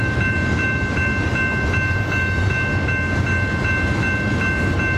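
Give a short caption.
Double-stack intermodal container train's well cars rolling past: a steady rumble of wheels on rail, with a steady high-pitched squeal held over it.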